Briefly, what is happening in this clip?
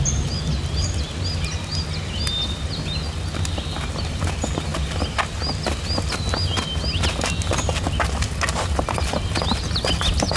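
Outdoor film ambience: small birds chirping.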